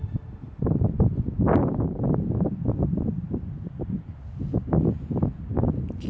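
Wind buffeting the camera's microphone: an uneven, gusting rumble that starts about a second in and keeps surging.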